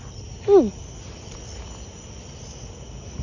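Steady, high insect chorus of crickets chirping continuously. About half a second in, a brief falling vocal sound, a short 'hmm' or 'oh' from a child.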